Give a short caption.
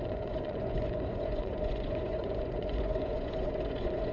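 Riding noise of a bicycle rolling along an asphalt lane, picked up by a camera mounted on the bike: a steady rumble of tyres and wind with a constant hum. One sharp knock stands out late on, like the bike jolting over a bump.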